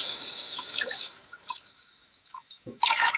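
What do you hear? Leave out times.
Water being poured into a hot pan of frying potatoes, peas and masala.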